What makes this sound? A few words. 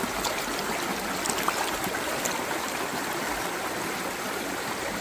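river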